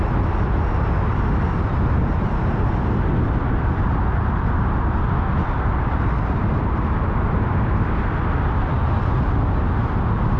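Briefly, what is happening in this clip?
Steady road and tyre noise of a car driving at motorway speed, an even rumble that neither rises nor falls.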